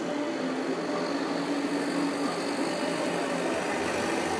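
City street traffic heard from above: vehicle engines running in a steady, mixed hum. About three and a half seconds in, a deeper rumble joins in.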